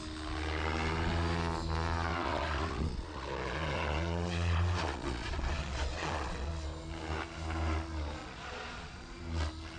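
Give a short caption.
Blade Fusion 550 electric RC helicopter in flight: motor and main-rotor whine with blade noise.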